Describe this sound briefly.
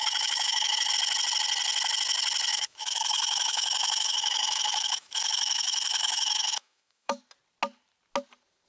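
Hand saw cutting into a wooden log.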